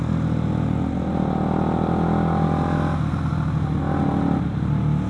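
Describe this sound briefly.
Motorcycle engine running under way, seen from the rider's seat.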